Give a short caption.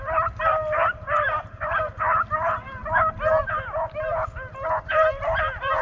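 A pack of beagles baying and yelping as they run a rabbit's track, many voices overlapping with hardly a break.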